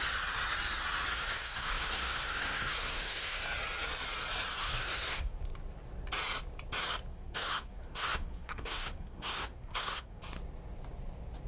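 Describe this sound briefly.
Aerosol can of spray adhesive hissing.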